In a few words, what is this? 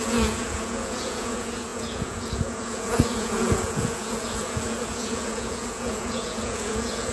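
bee swarm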